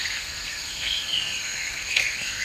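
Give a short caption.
Forest birds chirping and calling in many short, quick notes, over a steady high-pitched insect whine.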